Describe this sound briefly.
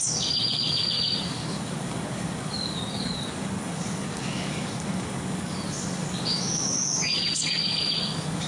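Small birds chirping and calling.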